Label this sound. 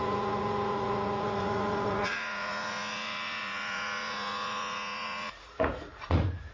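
power tools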